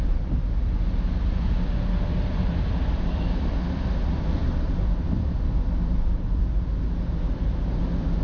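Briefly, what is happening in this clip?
Car driving on a wet road in rain: a steady low rumble of engine and road noise.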